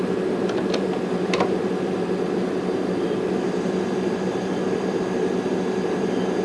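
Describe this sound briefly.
Keys typed on a computer keyboard in two short runs of clicks, over the steady hum of the running AlphaServer 1000's fans.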